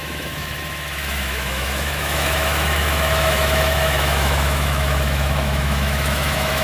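Heavy diesel engine of earthmoving machinery running steadily, growing louder about a second in, with a faint steady whine above it over the last few seconds.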